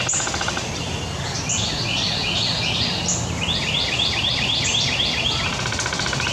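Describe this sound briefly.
Woodland ambience: repeated short, rapid chirping trills, high in pitch, over a quiet background.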